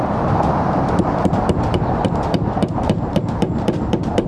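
Claw hammer driving a nail through a concrete S-tile hip tile into the hip board: a fast run of sharp taps that starts about a second in, roughly four a second.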